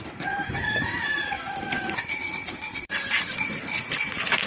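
Goats bleating: one long, wavering call, then higher bright calls.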